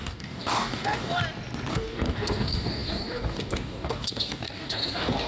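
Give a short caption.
Several basketballs bouncing on a hardwood court, many irregular bounces from more than one ball at once.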